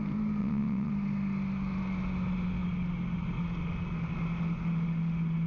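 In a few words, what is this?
motorcycle engine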